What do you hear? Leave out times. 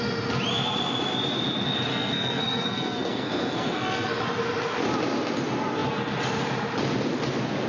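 Futsal play in a sports hall: the ball kicked and dribbled and players' shoes on the wooden court, over the hall's background noise.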